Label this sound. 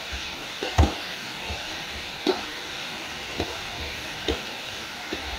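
computer mouse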